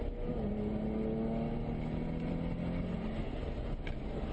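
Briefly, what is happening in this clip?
Porsche engine heard from inside the car, running steadily at moderate speed.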